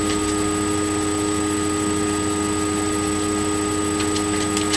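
Steady background hum holding several fixed tones. About four seconds in, a fast run of light ticks starts, about five a second.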